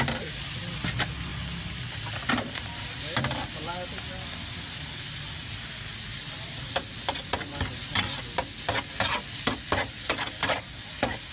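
Fried short noodles with bean sprouts, cabbage and chives sizzling on a hot flat griddle while a metal spatula tosses them, scraping and clacking against the griddle. The clacks come quickly one after another in the second half.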